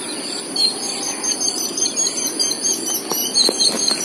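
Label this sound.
bird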